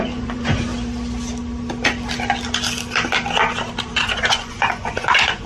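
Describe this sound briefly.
Hands unboxing folding pocket knives: a cardboard knife box opened and its lid and insert handled, with a run of irregular clicks, taps, rustles and light knocks as the knife is lifted out and turned over.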